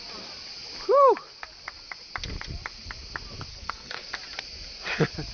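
Steady high chirring of insects, with a short voiced exclamation about a second in and a run of light clicks after it.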